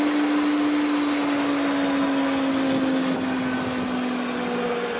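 Jaroma DSMC 60 thickness planer running empty, a steady whir with a strong hum that slowly falls in pitch as the motor and cutterhead wind down.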